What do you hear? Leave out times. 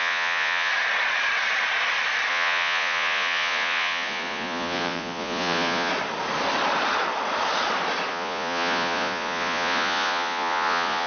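Electric trains passing close by at speed: continuous wheel and rail noise with a high steady whine at times, and two long stretches of rapid clickety-clack as the wheels run over rail joints.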